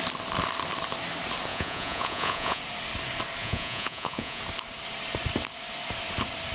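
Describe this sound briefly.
Hart vacuum running, its wand sucking up small hard and papery bits from carpet: dense irregular clicking and crackling as the pieces rattle up the tube, over the motor's steady whine, which shifts between two pitches now and then.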